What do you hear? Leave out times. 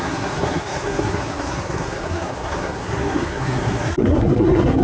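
A vehicle's engine running steadily while travelling along a road.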